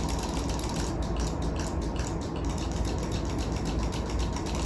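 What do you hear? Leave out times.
Small battery-powered robotic toy fish swimming in a plastic basin of water, their tiny motors buzzing with rapid ticking from the tail mechanisms.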